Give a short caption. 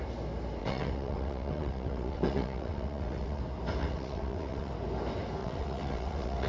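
Hankyu Takarazuka Line electric train heard from inside the car as it pulls away: a steady low hum.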